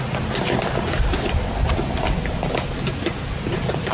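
A plastic spoon scraping and clicking inside a foil-lined freeze-dried meal pouch as food is scooped out, with light crinkling of the pouch: a scattered run of small, quiet clicks.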